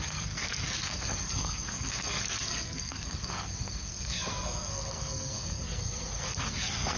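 Baby monkeys scuffling in dry leaves, with a short falling squeal from one of them about halfway through and another near the end, over a steady high insect drone.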